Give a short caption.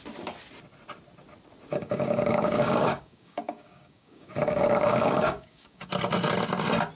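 Irregular scraping strokes of a knife paring hardwood, with wooden pieces rubbing and knocking as a cross brace is fitted.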